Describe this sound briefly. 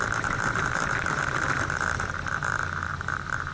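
A steady trilling chorus of night insects.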